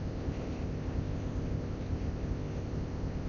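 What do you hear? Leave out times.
Motorcycle engine running steadily while riding, under heavy wind noise on the microphone, with a few sharp clicks.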